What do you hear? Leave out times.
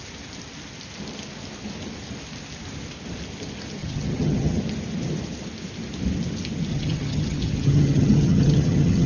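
Steady rain falling, with thunder rumbling several times.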